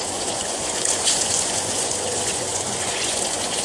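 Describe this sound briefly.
Bacon, sausages, vegetable hash and fresh pancake batter sizzling on a Blackstone flat-top griddle: a steady hiss with scattered crackling pops.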